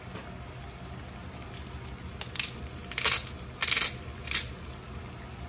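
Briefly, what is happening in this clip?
Saucepan of water at a rolling boil, bubbling steadily.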